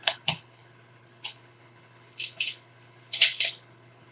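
A pry tool levering a glued-in LeapPad 3 battery free from its adhesive strips: a run of short scrapes and crackles, the loudest pair about three and a half seconds in.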